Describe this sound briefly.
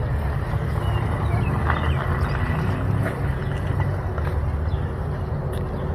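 Low, steady rumble on the phone's microphone outdoors.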